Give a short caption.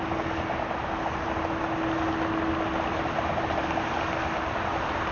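Steady jet engine noise from a Boeing 787 Dreamliner moving along the runway.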